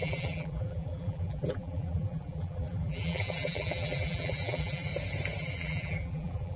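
E-cigarette atomizer being drawn on: a brief puff at the start, then about three seconds in, a three-second hiss of air through the firing coil with faint crackling of e-liquid on the coil.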